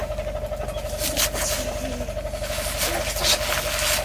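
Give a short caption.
Leafy greens being cut with a knife and handled over a metal pot: soft rustling of leaves with a few crisp snaps or cuts scattered through, over a steady low hum.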